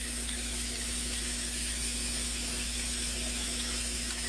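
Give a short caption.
Aerosol spray-paint can hissing in one long, steady spray as black paint is laid over a canvas, with a steady low hum underneath.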